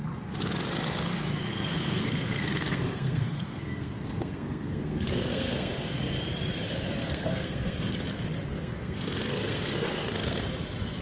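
Traffic noise: a steady engine rumble, with louder vehicle noise swelling up twice.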